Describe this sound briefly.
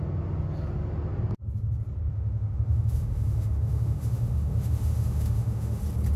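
A bus on the move, heard from inside the cabin: a steady low drone of engine and tyre rumble.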